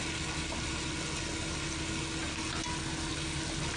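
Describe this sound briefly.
Curry-seasoned chicken drumsticks sizzling in hot oil in a stainless steel pot, frying with onions and scallions as pieces are added.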